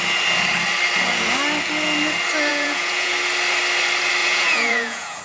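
Electric hand mixer running at low speed, its twin beaters churning thick pudding batter in a stainless steel bowl. Near the end it is switched off and the motor winds down, its whine falling in pitch.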